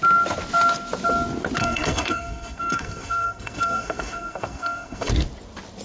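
2009 Chevy Cobalt's warning chime beeping about twice a second while the driver's door stands open, with a few light clicks, then the door shutting with a loud thump about four and a half seconds in.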